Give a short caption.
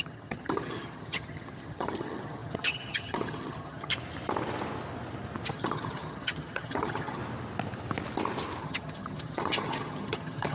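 Tennis rally.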